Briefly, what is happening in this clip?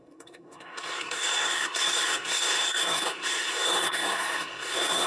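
Bowl gouge cutting a spinning bark-edged log blank of Itín wood on a wood lathe.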